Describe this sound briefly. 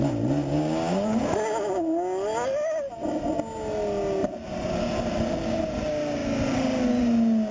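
Porsche Carrera GT's V10 heard right at the tailpipe.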